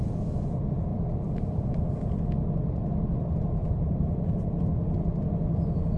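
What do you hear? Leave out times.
Steady low rumble of a VDL Futura coach's engine and tyres on the road, heard inside the passenger cabin while under way, with a steady low hum and faint clicks and rattles from the interior.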